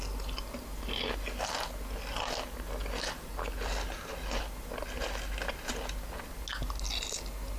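Crisp potato chips being chewed close to the microphone: a dense string of irregular, sharp crunches.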